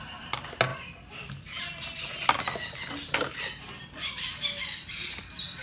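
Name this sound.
bird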